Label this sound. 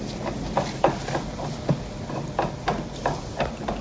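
kitten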